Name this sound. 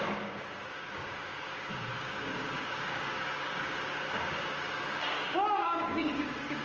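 cleaning machine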